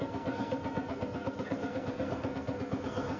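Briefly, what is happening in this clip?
Hankai Tramway streetcars at a station.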